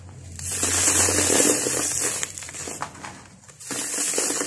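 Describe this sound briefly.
Dry sand-cement mix being squeezed and crumbled by hand.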